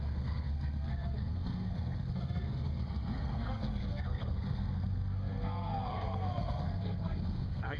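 Competition rock buggy engine running with a steady low drone, with spectators' voices and shouts over it.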